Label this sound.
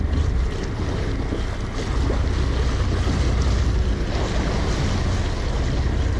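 wind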